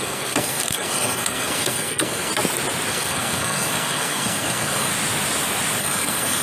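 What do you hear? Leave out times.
River water rushing steadily.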